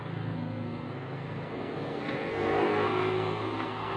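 A steady motor hum that swells briefly about two to three seconds in.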